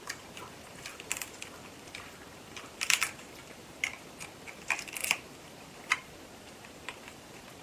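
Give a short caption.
Cooked king crab being pulled apart by hand.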